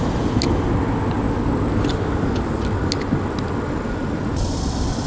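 Steady low rumble of wind buffeting the camera microphone out on open water, with a few light clicks as a spinning reel is cranked.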